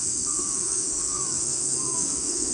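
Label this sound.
insects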